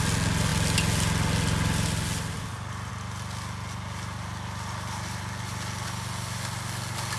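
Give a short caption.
Vezdekos TS 1000 walk-behind brush mower's engine running steadily under load while the mower cuts dry weeds and brush.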